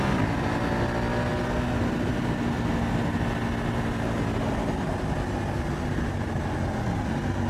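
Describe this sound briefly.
KTM 890 Duke R's parallel-twin engine under way, the revs climbing and falling through the gears.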